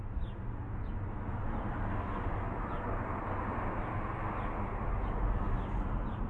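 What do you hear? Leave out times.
Outdoor ambience with a steady low rumble and faint regular ticking.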